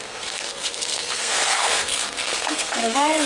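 Yellow padded paper mailer being cut and handled, with a click at the start and a rustling scrape swelling up about one and a half seconds in. A child's voice murmurs near the end.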